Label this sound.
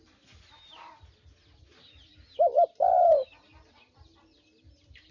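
dove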